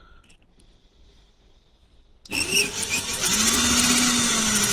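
A drill starts about halfway through and spins a spring-loaded stone cylinder hone inside the oiled bore of a Classic Mini rear brake wheel cylinder: a steady whir with the hiss of the stones grinding on the bore. The honing clears light flash rust from the bore.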